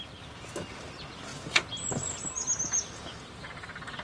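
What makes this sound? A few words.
small motor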